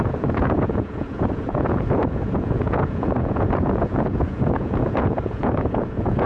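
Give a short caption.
Wind buffeting the microphone in constant, gusty rushes on the deck of a coaster ship under way, with a faint steady engine hum underneath.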